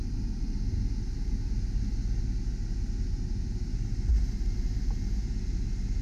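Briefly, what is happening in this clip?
Mercedes ML320 CDI's 3.0-litre V6 turbodiesel idling steadily, heard from inside the cabin with the air-conditioning blower hissing.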